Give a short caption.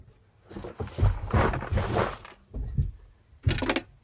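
Fishing gear being loaded into a car boot: rustling and knocking as a backpack, landing net and rod are handled and set down on the boot floor.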